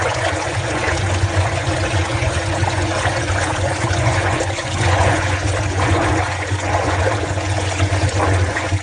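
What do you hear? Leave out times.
Wastewater rushing steadily through a sewer pipe into the main drain at the boundary shaft, the flow of a blocked sewer that has just been cleared.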